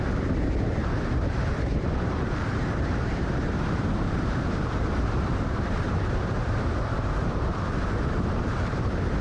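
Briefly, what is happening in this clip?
Steady road noise of a moving vehicle, an even rumble with no breaks or changes.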